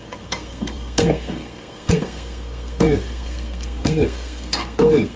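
Frying pan tapped on its handle to roll a half-set omelette toward the pan's edge: five knocks about a second apart, each followed by a short falling tone.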